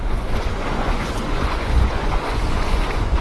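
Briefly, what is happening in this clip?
Surf breaking in the shore dump with strong wind buffeting the microphone: a steady rushing noise over a deep rumble.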